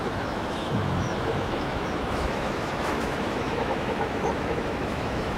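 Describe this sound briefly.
Steady hiss of sea surf and drizzle on a cliff top, with faint, brief bird calls now and then.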